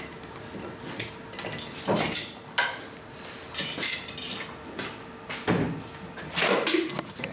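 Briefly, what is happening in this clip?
Kitchen clatter: dishes, pans and utensils knocking and clinking at irregular moments.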